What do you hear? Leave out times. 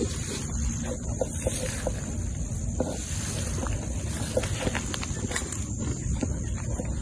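Footsteps and rustling as someone walks through tall dry grass, with many short scattered crackles of stems brushing and snapping. Wind rumbles on the microphone underneath, and a steady high-pitched drone runs throughout.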